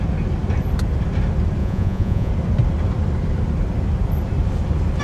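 Kobelco SK260LC excavator's diesel engine running steadily under load as the bucket digs into soil, with a few faint clicks.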